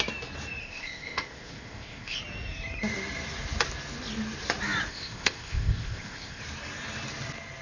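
A metal spoon stirring black chickpeas in a nonstick pan, scraping through them and clinking sharply against the pan about six times, over a light sizzle.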